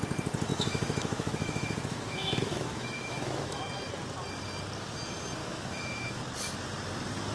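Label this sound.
traffic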